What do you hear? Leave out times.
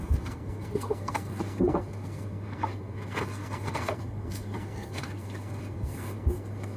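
Gloved hands handling a Blu-ray disc case and its cardboard slipcase: scattered taps, clicks and rustles of plastic and card.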